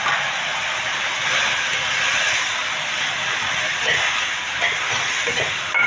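Chicken and carrots sizzling in oil in a stainless steel wok while a silicone spatula stirs and scrapes through them. Near the end, two sharp knocks of the spatula against the pan set the metal ringing briefly.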